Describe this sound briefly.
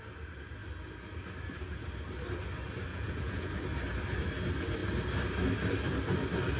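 Norfolk Southern freight train of coal hopper cars rolling past.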